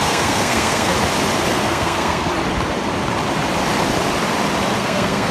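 Mountain stream rushing over boulders in small cascades: a steady rush of water with no breaks.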